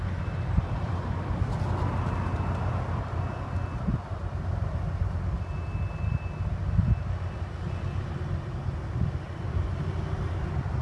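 Heavy equipment engine running steadily, with a high-pitched warning alarm beeping on and off, one longer beep about halfway through. Wind buffets the microphone.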